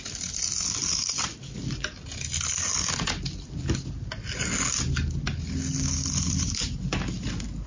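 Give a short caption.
Blade cutting dry soap: many crisp snapping cuts.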